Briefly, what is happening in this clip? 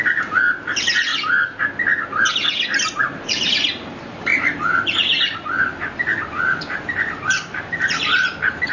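A group of budgerigars chattering: rapid, overlapping short chirps and harsher squawks, near continuous with a few brief lulls.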